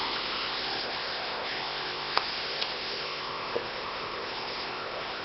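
Honeybees buzzing steadily over an open hive, with a couple of faint clicks from the hive tool against the wooden frames partway through.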